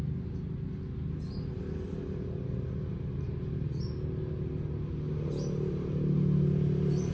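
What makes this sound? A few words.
motor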